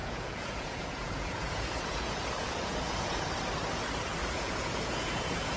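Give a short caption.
Steady road-traffic noise on wet streets: vehicle engines running low under a constant hiss.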